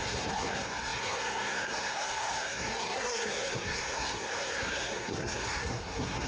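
Several 1/8-scale nitro RC buggies' small two-stroke glow engines revving, their high pitches rising and falling and overlapping as the buggies speed up and slow for corners.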